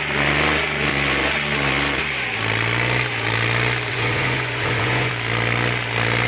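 John Deere 5036 tractor's diesel engine working hard under load while dragging a disc harrow, its pitch dropping a little about one and a half seconds in as it lugs down, then running steady with a pulsing beat about twice a second.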